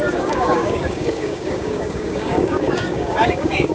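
Steady engine rumble and wind on the open deck of a passenger ferry, with passengers chatting around the microphone.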